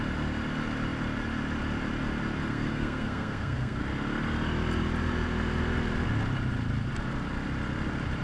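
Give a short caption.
ATV engine running under way on a dirt trail.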